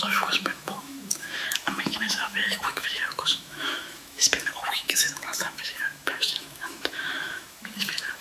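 A young man talking in a whisper, close to the microphone, with only a little voice showing through.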